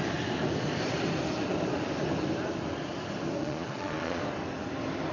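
Oslo T-bane metro train running through the station, a loud, steady noise.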